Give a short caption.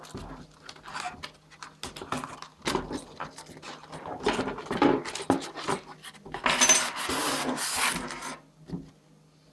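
A cardboard box and its paper instruction sheet being handled: scattered rubs, taps and clicks.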